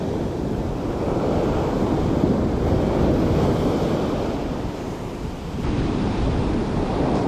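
Sea surf washing in with wind buffeting the microphone. The wash swells and eases, dips about four and a half to five and a half seconds in, then builds again.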